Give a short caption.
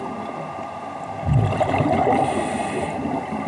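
Scuba regulator breathing heard underwater.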